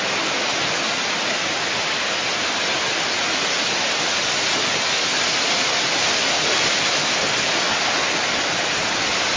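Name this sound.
rain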